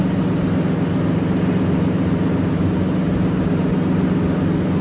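A steady low hum that holds unchanged throughout, with no breaks.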